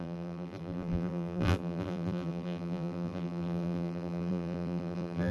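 DIY CNC router's stepper motors and drives giving a steady low hum while an axis is nudged with the handwheel pendant. There is a sharp click a little under two seconds in, and a brief whine near the end as the axis steps.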